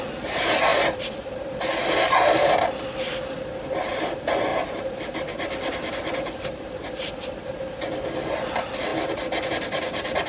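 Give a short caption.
Felt-tip permanent marker drawing on paper, faint short scratchy strokes with pauses between them as circles and small features are drawn, over a faint steady hum.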